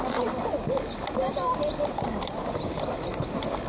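Youth soccer in open play: irregular sharp knocks of the ball being kicked and players' running footsteps, with boys' voices shouting and calling across the pitch.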